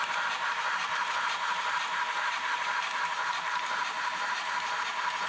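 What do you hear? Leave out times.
Fleischmann model train, headed by a P 10 steam locomotive with a DCC sound decoder, running steadily: a constant whine with a fast, even rhythm over it.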